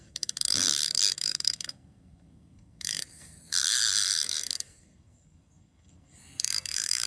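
Fishing reel clicking and ratcheting in four short bursts while a big flathead catfish is being fought on the line.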